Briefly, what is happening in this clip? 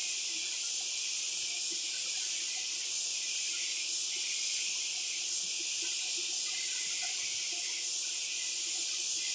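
Gravity-feed paint spray gun hissing steadily as compressed air atomises paint. The hiss cuts off sharply four brief times, as the trigger is let go between passes.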